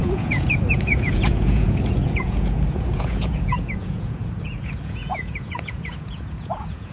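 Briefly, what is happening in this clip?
Muscovy ducklings peeping.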